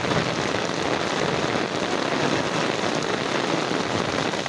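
Heavy rain falling steadily on a wet paved lane, a dense even hiss.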